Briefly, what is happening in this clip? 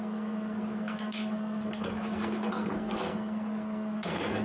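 Metal tools clinking and knocking against sheet steel as a bolt-on holding clamp is worked loose with a wrench and lifted off a tack-welded patch on a truck door.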